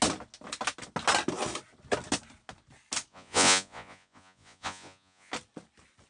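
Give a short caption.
Wooden furniture being knocked apart and handled.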